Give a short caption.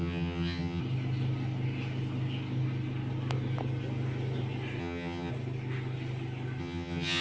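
A steady low mechanical hum that holds the same pitch and level throughout.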